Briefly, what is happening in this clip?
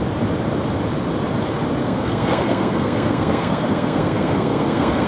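Ocean surf breaking on a beach, an even rushing wash.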